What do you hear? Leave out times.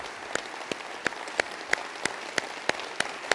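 A large audience applauding steadily.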